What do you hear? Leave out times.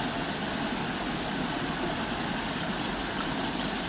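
Steady rushing hiss of a small forest stream's flowing water.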